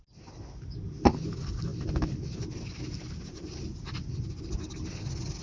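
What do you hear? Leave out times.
Small clicks, taps and rustles of gloved hands handling tools and parts on a wooden tabletop.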